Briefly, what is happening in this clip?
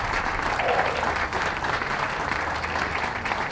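Ringside audience applauding: many hands clapping steadily.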